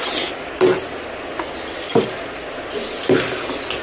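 A spoon stirring dosa batter in a steel bowl, clinking against the bowl's side a few times, the loudest knock about half a second in.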